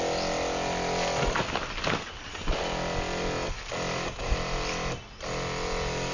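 Electric pump of a battery-powered knapsack sprayer humming steadily while it sprays, with a few brief dips.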